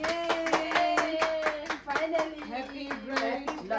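Several women clapping their hands, a fast uneven run of claps. Over the claps a woman's voice holds a long note for about two seconds, then carries on in shorter, changing notes.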